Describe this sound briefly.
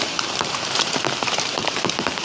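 Rain falling on foliage: a steady soft hiss with many sharp, close drops ticking irregularly throughout.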